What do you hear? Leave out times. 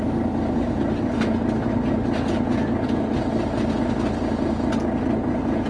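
Mercedes-Benz Citaro facelift city bus's diesel engine idling at a stop.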